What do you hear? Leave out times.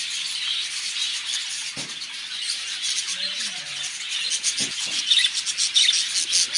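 Budgerigars chirping and squeaking without pause in high, thin calls.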